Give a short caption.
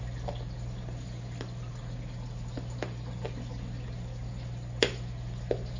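Saltwater aquarium's water system: a steady low pump hum with irregular drips and small splashes of water.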